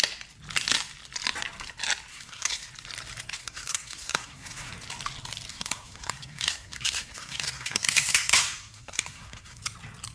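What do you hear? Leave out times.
Dogs chewing raw leafy vegetables.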